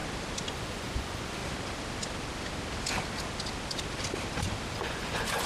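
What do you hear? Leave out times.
Scattered light clicks and ticks of small plastic and metal car key fob parts being handled: the fob case and its key blade.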